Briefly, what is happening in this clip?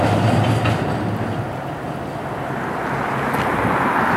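Light rail cars running on street track over jointed rail.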